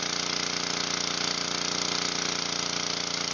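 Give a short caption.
A small engine running steadily at constant speed.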